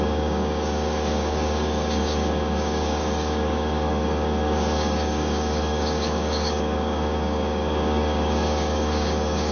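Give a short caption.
Airbrush spraying paint in six short, high hissing bursts as the trigger is pressed and released, over a steady low hum.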